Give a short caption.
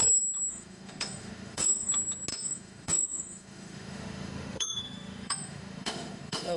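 Sharp, ringing metal-on-metal strikes on the front spindle bearing of a FAW six-wheeler truck, knocked with a hand-held steel tool to drive the bearing off.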